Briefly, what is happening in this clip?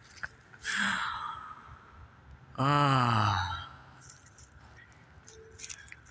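A man's wordless vocal sounds.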